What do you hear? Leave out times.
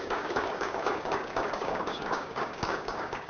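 Audience applauding: many hands clapping in a dense, steady patter.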